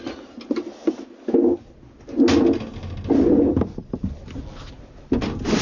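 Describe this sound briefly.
Scattered light knocks and rustling from hands handling the attic ladder frame and tools, broken by short muffled voice sounds.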